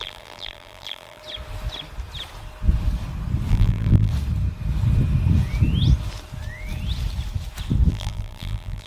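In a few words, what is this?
bird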